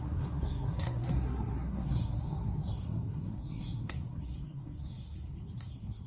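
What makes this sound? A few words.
vehicle engine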